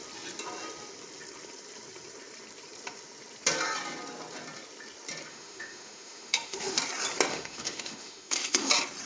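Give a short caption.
A metal spatula stirring chicken pieces and pumpkin chunks in masala in an aluminium pot, scraping and knocking against the pot, while the masala sizzles as it fries.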